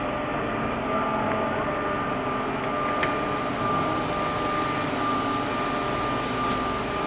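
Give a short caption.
Ladder truck running steadily to power its aerial ladder as the ladder is raised: a constant mechanical hum with a steady high whine over it and a few faint clicks.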